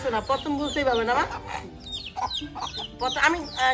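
Chickens clucking over and over, mixed with women's voices.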